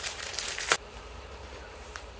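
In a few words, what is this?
plastic wrapper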